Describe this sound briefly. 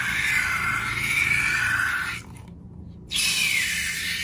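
Slime squeezed out through the neck of a rubber balloon onto a plate.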